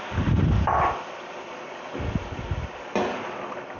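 Tomato puree simmering and sizzling in a pan with boiled red kidney beans just added, a steady low hiss. A utensil knocks sharply against the pan twice, loudest about a second in and again just after three seconds, with a few low dull bumps.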